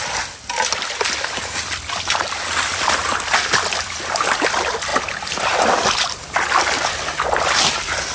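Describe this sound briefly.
Long-handled rake dragged through soggy leaves and shallow standing water.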